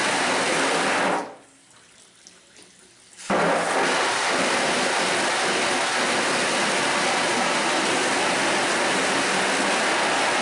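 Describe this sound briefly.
Steady hiss of a fine water jet from a spray wand striking a screen-printing screen, washing out the exposed emulsion stencil.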